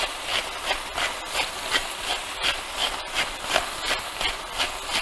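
Salt grinder being twisted, a rhythmic rasping grind about three times a second.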